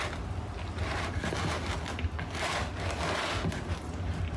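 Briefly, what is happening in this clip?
Soft, irregular scraping and rustling of a spatula stirring shredded chicken and cheese in a mixing bowl.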